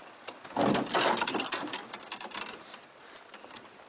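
Fishing rods and spinning reels clattering against each other and the boat's plastic deck as one rod is pulled out of a pile: a burst of clicks and knocks, loudest about a second in, trailing off into lighter rattles.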